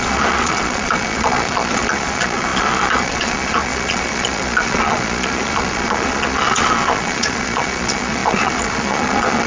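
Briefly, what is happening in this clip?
Heavy wet snow falling, heard as faint, irregular ticking and pattering as the flakes land.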